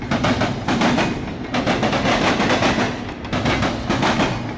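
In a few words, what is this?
freight train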